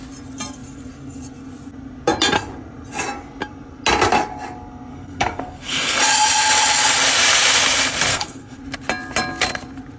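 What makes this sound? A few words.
pouring water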